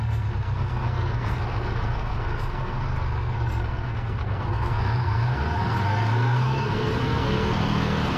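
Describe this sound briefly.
1956 Greyhound Scenicruiser's diesel engine running close up through an open floor hatch as the bus is driven.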